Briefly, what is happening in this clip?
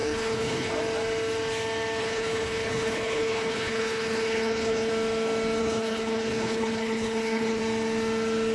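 Hydraulic carton baler's power unit running: the electric motor and hydraulic pump give a steady, pitched hum with a whine in the overtones.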